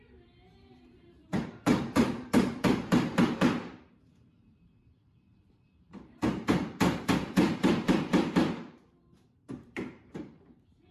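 Hammer driving wooden dowels into the joints of a clamped wooden window sash. Two runs of about a dozen quick blows each, roughly five a second, are followed near the end by a few single taps.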